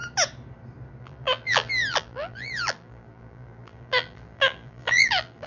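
Indian ringneck parrot giving a string of short, high squeaky calls, each arching up and then down in pitch, some in quick pairs.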